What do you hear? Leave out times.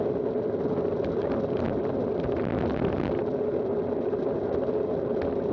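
Steady rumble of wind and road noise on a bicycle-mounted camera as road bikes roll along a paved lane.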